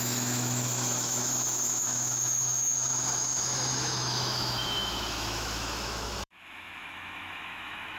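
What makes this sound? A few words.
truck engine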